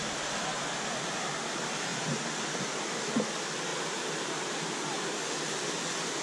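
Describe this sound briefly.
Steady rush of a waterfall's falling water, an even hiss that does not change.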